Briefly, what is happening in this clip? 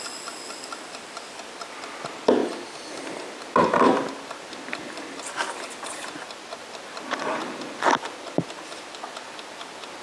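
Mechanical twin-knob Bodum kitchen timer ticking steadily and faintly as it counts down. A few scattered knocks and taps sound over it.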